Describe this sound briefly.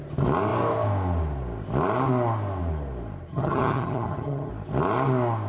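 Honda City Hatchback with a Max Racing aftermarket exhaust and intake, revved while standing still: a steady idle.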